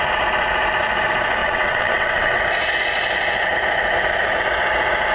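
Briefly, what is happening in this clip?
Scale RC semi-truck's engine sound, a steady diesel-style idle from a small speaker, running without change.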